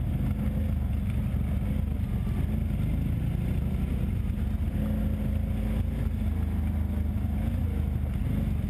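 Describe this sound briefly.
ATV engine running steadily under throttle while riding a trail, its pitch rising and falling a little with the throttle.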